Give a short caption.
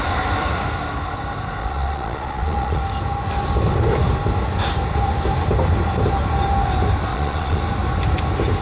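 E235-1000 series electric train running, heard from inside the front car: a steady low rumble of wheels on rail under several level whining tones.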